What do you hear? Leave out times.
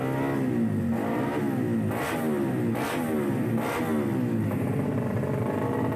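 Race-tuned Yamaha MX King single-cylinder four-stroke engine revved with a racing exhaust, the motorcycle on its paddock stand.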